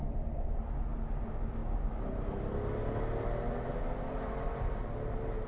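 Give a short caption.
BMW M2 Coupe's turbocharged straight-six through an Akrapovič exhaust, heard from inside the cabin while driving through a road tunnel: a steady low drone.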